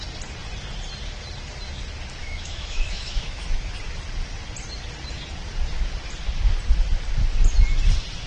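Outdoor ambience: a low rumble that swells between about six and eight seconds in, with faint, scattered high bird chirps.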